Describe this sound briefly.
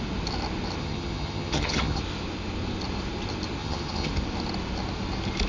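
A few computer keyboard keystrokes over faint steady background noise.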